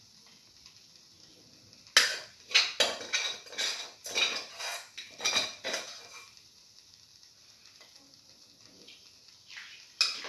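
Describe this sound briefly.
A spoon clinking and scraping against a stainless steel frying pan while spreading banana-coconut filling over pancake batter.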